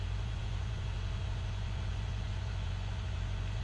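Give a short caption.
Perkins diesel engine of a Massey Ferguson 50E backhoe running steadily.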